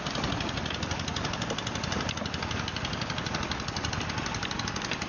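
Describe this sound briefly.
A small engine running steadily, with a fast rattling beat.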